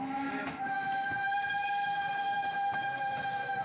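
Steam locomotive whistle blowing one long, steady high note that swells about a second in, as the train pulls out. A single click of a wheel over a rail joint comes near the end.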